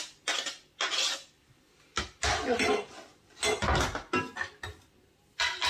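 Knife scraping chopped onion off a cutting board into a frying pan in a series of short strokes, then a louder knock and clatter about three and a half seconds in as the board and knife are set down on the counter.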